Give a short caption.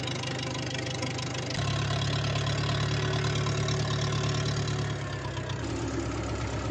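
Diesel tractor engine running hard while pulling an implement over tilled ground, with a loud exhaust that has no silencer.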